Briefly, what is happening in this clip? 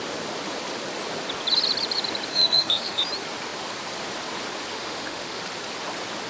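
Fast river water rushing over rocks, a steady hiss.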